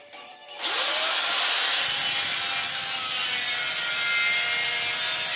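Handheld electric circular cutter (marble cutter) starting up about a second in with a short rising whine, then cutting steadily through a brown board.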